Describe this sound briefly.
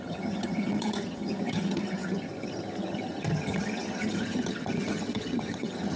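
Aquarium filter running with a steady hum and trickle of water.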